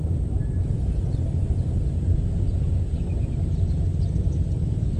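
Low, steady outdoor rumble, typical of wind on the microphone, with faint scattered bird chirps that come more often in the second half.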